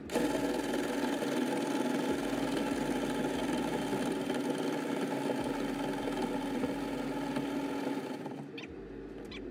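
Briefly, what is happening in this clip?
Electric ice shaver running and shaving ice into a bowl: a steady motor hum under dense shaving noise, in two runs.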